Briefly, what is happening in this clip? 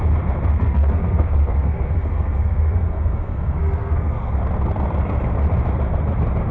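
Freight train of covered hopper cars rolling past close by: a steady, loud rumble of steel wheels on the rails.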